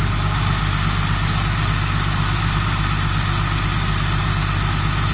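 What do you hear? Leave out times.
Heavy construction machine's diesel engine running steadily with a deep, even drone.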